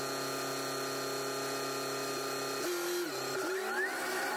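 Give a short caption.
SkyTrak telehandler's diesel engine running under the mic.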